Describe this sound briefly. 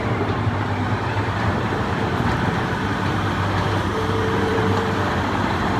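IHI 45J mini excavator's diesel engine running steadily while the machine swings and lowers its boom.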